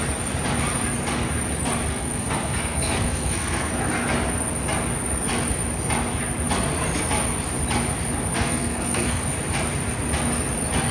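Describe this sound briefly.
Bedeschi limestone reclaimer and belt conveyor running: a steady mechanical rumble with rapid, continuous metallic clatter and a steady hum.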